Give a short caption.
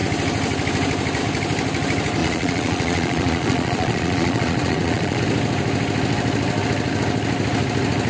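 Band sawmill running steadily: a constant machine hum with a steady high tone over it, unchanging throughout.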